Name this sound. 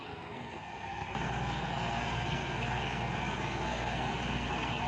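bulldozer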